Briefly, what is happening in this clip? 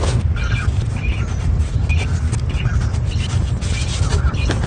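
Hand scrubbing of a dirty aluminium engine block from a Porsche Boxster 986 with a handheld scrubber soaked in foam cleaner: irregular rubbing and scratching strokes, with a few longer, harder strokes, over a steady low background rumble.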